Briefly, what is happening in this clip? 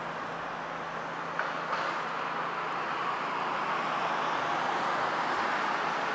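Street traffic heard from above.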